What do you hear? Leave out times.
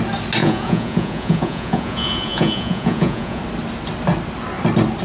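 A metal spoon stirring masala paste frying in oil in a small steel pot, scraping and knocking against the pot's sides with scattered sharp clinks.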